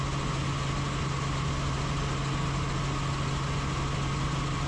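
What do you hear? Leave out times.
Helicopter running in flight: a loud, steady drone of engine and rotors, with a constant low hum and a fainter higher whine.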